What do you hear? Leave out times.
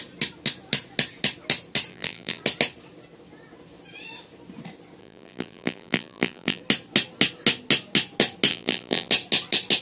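Pliers used as a hammer tapping a small nail into a thin wooden strip.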